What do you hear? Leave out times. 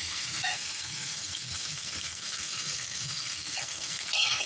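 Pork pieces with tomatoes and onions sizzling in a hot wok, a steady frying hiss.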